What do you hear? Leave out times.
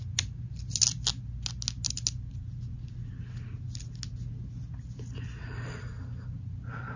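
Long acrylic fingernails tapping and scratching on a rough black tourmaline crystal, a dense run of quick crackly clicks that thins out to scattered taps.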